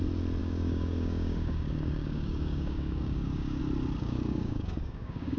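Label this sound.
motorcycle engine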